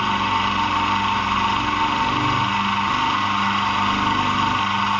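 Bench polishing motor running steadily under load, a constant hum with a whine above it, as a metal filler neck is abraded on a fine Scotch-Brite wheel to take off the surface grime.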